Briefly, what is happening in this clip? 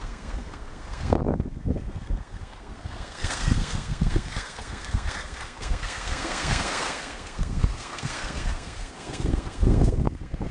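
Gusts of wind buffeting the microphone over the hiss of water rushing along the hull of a J/35 sailboat under sail.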